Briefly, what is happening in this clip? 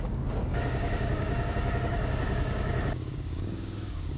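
Engine idling with a loud, steady low rumble.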